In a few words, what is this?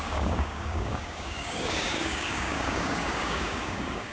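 vehicle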